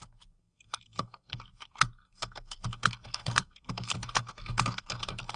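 Typing on a computer keyboard: a quick, uneven run of keystrokes that starts a moment in and stops shortly before the end.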